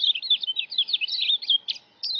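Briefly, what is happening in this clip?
Yellow white-eye (kecial kuning, a Lombok Zosterops) calling.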